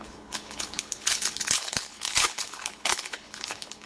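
Foil trading-card pack wrapper crinkling and tearing as a pack is opened and handled, in quick runs of sharp crackles through the middle.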